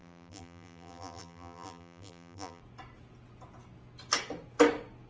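Light clicks and taps of grooming-table parts being handled and fitted, then two sharp clicks about half a second apart near the end.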